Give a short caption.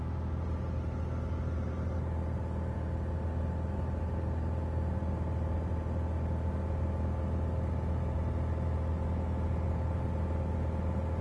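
Light aircraft's engine and propeller running steadily in cruise, a constant low drone heard from inside the cabin.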